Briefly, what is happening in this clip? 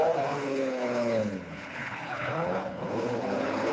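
Rally cars passing flat out one after another, engines revving hard with the pitch climbing and dropping through gear changes and lifts off the throttle. Tyre and gravel noise come through as each car goes by.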